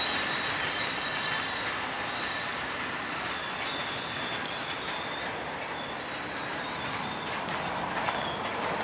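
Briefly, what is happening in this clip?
Locomotive-hauled passenger train passing over a level crossing.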